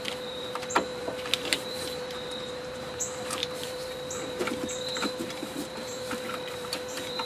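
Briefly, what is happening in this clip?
Scattered faint clicks and light knocks of hands working among the wiring in a truck's engine bay, over a steady hum, with short high bird chirps now and then.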